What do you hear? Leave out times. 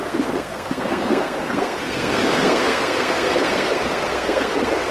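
Sea waves washing in.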